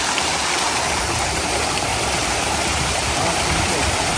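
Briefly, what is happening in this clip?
Water rushing steadily through the concrete trout tanks' feed channels.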